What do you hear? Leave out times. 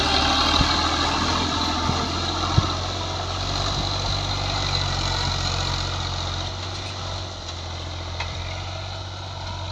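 Fiat/New Holland 480 tractor's three-cylinder diesel engine running steadily under load as it pulls a nine-tine cultivator through dry clods, growing gradually fainter as it moves away.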